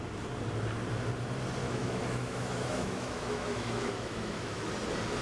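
Steady, loud background rumble with a low droning hum and a hiss, the sound of running machinery or engine noise.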